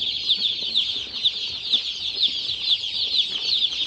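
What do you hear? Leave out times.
A large flock of newly delivered Cobb 430 broiler chicks peeping nonstop, many short, high, falling peeps overlapping into a steady shrill chorus.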